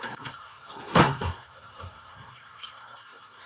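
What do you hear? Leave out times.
Samosas deep-frying in hot oil in a metal pan: a steady sizzle.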